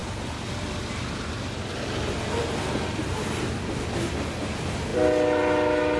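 Covered grain hopper cars of a freight train rolling past with a steady rumble of wheels on the rails. About four and a half seconds in, a locomotive horn sounds one steady blast of about a second and a half.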